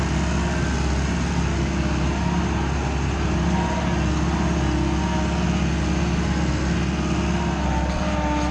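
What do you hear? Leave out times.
Wacker Neuson 901s skid steer loader's 50 kW diesel engine running steadily as the machine drives and works. A steady whining tone sits over the engine note. Heard close up from inside the operator's cab.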